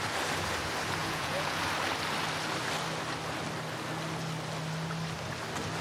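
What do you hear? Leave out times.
Motor yachts running past through choppy water.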